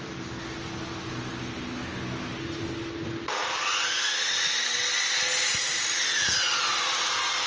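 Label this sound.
power tool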